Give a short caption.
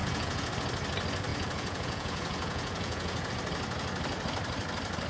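Small narrow-gauge shunting locomotive's engine running steadily as it moves slowly with a wagon.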